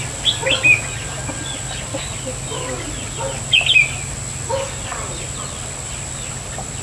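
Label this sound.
bird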